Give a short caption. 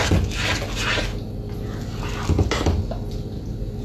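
Spoon stirring thick chili in a pot on the stove: soft wet squishing.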